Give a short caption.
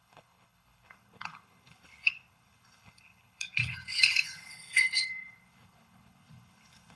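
Scattered light clicks and metal clinks from the parts of a 1920 Remington pump-action .22 gallery rifle as its forend and action slide are worked along the barrel and taken off.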